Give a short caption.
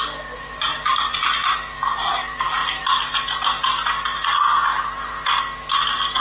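Computer keyboard being typed on: quick, irregular runs of key clicks with short pauses between them, as an account number and a name are entered.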